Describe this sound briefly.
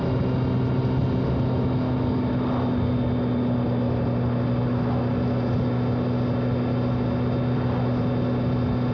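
BMW K1200R's stock-exhaust inline-four engine pulling at a steady mid-range speed while riding.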